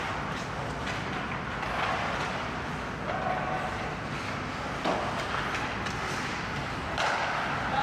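Ice hockey play in an arena: a steady wash of skates on the ice and rink noise, broken by two sharp cracks of stick and puck impacts, about five and seven seconds in.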